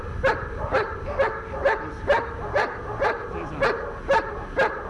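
A dog barking in a steady rhythm, about two sharp barks a second, without a break: the repeated barking of a dog in protection training.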